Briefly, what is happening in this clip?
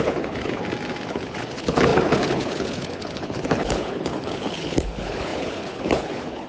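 Fireworks and firecrackers going off in many places at once: a steady dense crackle of overlapping bangs.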